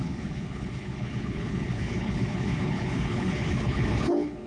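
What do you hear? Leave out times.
Heritage steam train passing close by, its wheels clattering along the rails.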